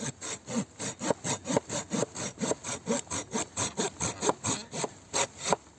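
Silky Gomboy Curve folding pull saw with a 240 mm curved blade cutting through a dead branch by hand: quick, even rasping strokes of the teeth in the wood. The saw cuts mainly on the pull stroke.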